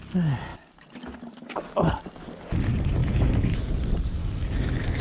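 Cannondale RZ120 mountain bike rolling over a rough gravel forest road: tyre rumble and rattle with wind on the microphone, growing loud about two and a half seconds in as it descends.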